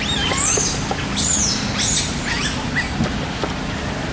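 A run of short, high-pitched animal squeaks and chirps that slide up and down in pitch, thickest in the first two seconds and thinning out after about three and a half seconds.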